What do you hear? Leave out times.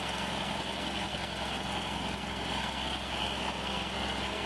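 Upton MT855 tractor's 290 hp Cummins diesel engine running steadily under load as it drags a pulling sled.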